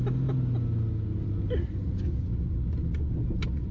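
Nissan Skyline R32 GT-R's RB26 straight-six, now running a single BorgWarner turbo in place of the factory twins, droning steadily as heard from inside the cabin while driving. Its pitch drops a little about two seconds in, and a few short clicks come near the end.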